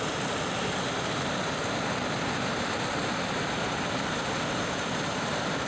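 River water pouring over a long, low overflow dam, a loud steady rush of falling water.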